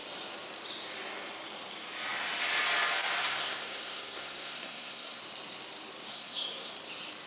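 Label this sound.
gas torch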